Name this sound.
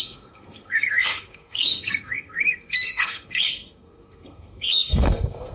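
budgerigar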